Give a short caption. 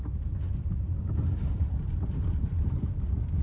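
Steady low rumble of a car driving along a mountain road, heard from inside the moving car.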